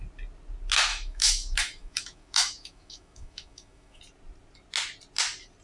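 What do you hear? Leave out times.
A series of sharp plastic clicks and taps from a smartphone's housing and parts being handled during a repair. The loudest come in two groups.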